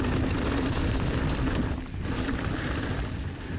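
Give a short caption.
Ride noise from an Orbea Rallon mountain bike descending a wet trail: wind buffeting the GoPro's microphone, tyres rolling over wet ground and the bike rattling, with occasional knocks over bumps.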